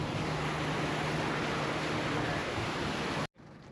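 Land Rover driving off-road: the engine's steady hum under loud wind and road noise, which cuts off suddenly about three and a half seconds in.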